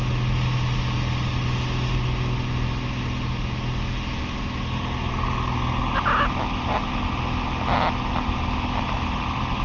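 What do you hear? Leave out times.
Single-engine light aircraft's piston engine and propeller running steadily at takeoff power, heard inside the cockpit through the takeoff roll and climb-out.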